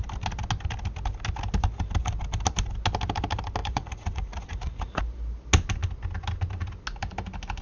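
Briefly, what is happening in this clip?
Typing on a Redragon Karura membrane gaming keyboard with low, flat chiclet-style keys: a quick, steady patter of quiet key presses.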